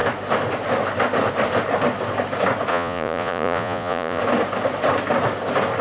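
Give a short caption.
Bosch Serie 6 WAQ283S1GB front-loading washing machine tumbling a small load of laundry in its drum: a steady churning of many small knocks over a low motor hum.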